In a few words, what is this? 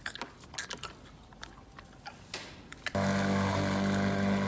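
lawn mower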